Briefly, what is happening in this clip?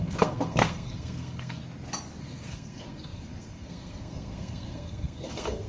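Scattered clicks and knocks of an aluminium motorcycle clutch cover being handled and pressed onto the engine case.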